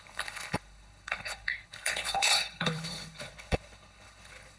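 Small hard objects clinking and rattling as diamond-painting supplies are handled, with a run of clatter between about one and three and a half seconds in, loudest about two and a half seconds in.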